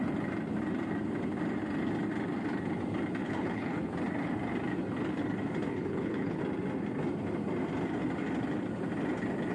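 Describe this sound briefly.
Heavy truck's engine being revved.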